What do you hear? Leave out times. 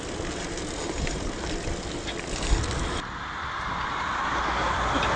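Wind rush on the microphone and tyre noise from a bicycle riding along a road, with a steady low rumble.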